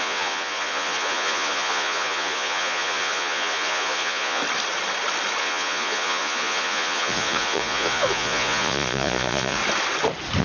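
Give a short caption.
Shallow river rapids, water rushing steadily over rocks.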